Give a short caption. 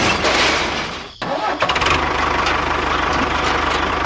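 A small motor running steadily with a constant hum.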